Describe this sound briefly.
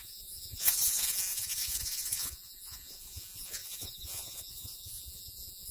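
Night crickets chirring steadily.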